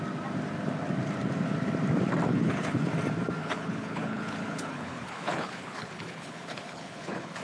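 Wind rumbling on the microphone over water around a rowing shell, with a few sharp knocks as the crew's oars turn and shift in their oarlocks. A faint steady hum runs underneath and fades about four and a half seconds in.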